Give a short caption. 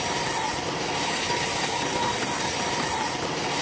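Wood-Mizer WM4500 industrial band sawmill cutting along a log, its band blade making a steady hiss with a faint whine.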